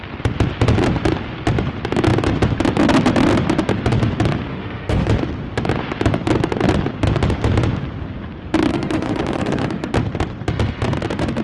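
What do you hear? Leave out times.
A long, dense run of fireworks crackling and popping in rapid succession, loud and nearly continuous.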